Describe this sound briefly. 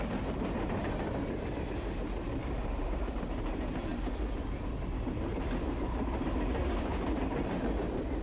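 A mixed freight train of boxcars, coil cars and tank cars rolling past at close range, steel wheels running on the rails, steady in level.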